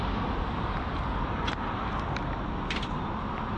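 Steady outdoor background rumble and hiss, with a few light clicks about one and a half, two and a half and three and a half seconds in.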